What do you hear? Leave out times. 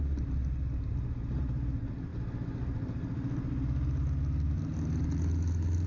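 Vehicle engine running as it is driven off-road.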